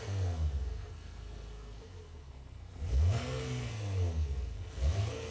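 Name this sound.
car exhaust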